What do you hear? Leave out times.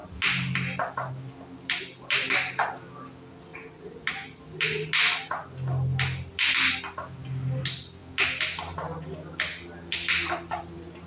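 A plastic fidget spinner being popped over and over between the fingers.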